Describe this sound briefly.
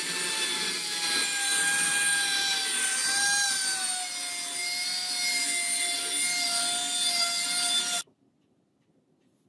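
Small handheld rotary tool with a grinding-stone bit grinding the edge of a leaf-spring steel blade: a loud, hissy grind over a high motor whine that slowly drops in pitch.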